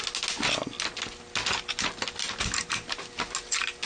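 A quick, irregular run of light metallic clicks and taps as a screwdriver and the body of a Holley 1904 one-barrel carburetor are handled against each other.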